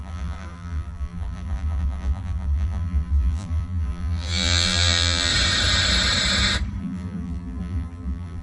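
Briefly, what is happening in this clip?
Sub-ohm vaping on a Cloud Beast King tank.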